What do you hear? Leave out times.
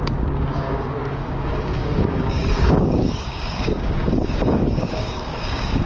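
Mountain bike ridden fast over dirt jumps: a steady rushing of wind on an action-camera microphone and tyres on packed dirt, with many sharp clicks and rattles from the bike.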